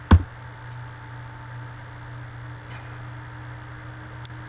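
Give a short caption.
Computer mouse and keyboard clicks over a steady low hum.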